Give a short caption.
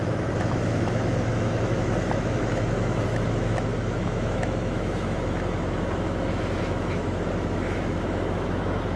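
Diesel engines of parked semi trucks idling: a steady low hum.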